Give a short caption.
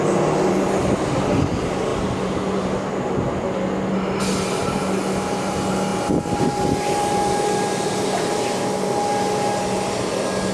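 Comeng electric multiple unit running into the platform: wheels rumble on the rails, with two brief high squeals early on, and the traction motor whine falls in pitch as the train brakes.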